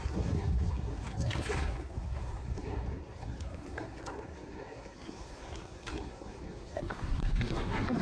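Paddle strokes and water splashing and lapping against a folding canoe's hull, under a low wind rumble on the microphone. It is quieter for the first several seconds, then louder and splashier from about seven seconds in.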